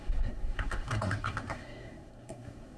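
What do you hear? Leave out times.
Computer keyboard typing in two short runs of keystrokes, with a low rumble between them.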